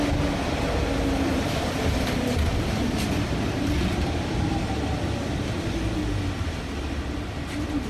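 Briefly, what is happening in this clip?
City bus running with a steady low rumble.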